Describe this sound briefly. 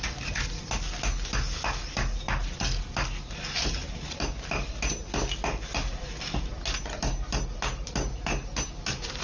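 Irregular clatter and scraping of brick and mortar debris.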